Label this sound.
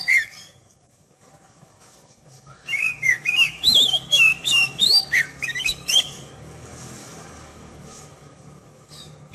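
magpie-robin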